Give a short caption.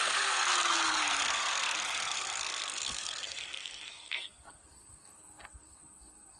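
Angle grinder cutting through the steel wires of a welded-wire hog panel.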